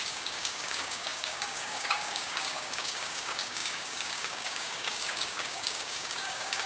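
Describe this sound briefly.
Steady rain falling on foliage, an even patter with an occasional louder drop.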